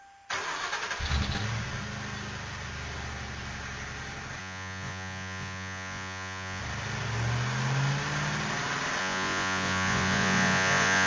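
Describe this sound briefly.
Ford Crown Victoria's 5.4 V8 running through Dynomax Ultra-Flo SS stainless mufflers.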